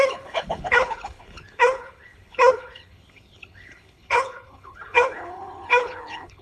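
Short, sharp animal calls repeated about ten times, a little under a second apart, each with a clear pitch and a sudden start.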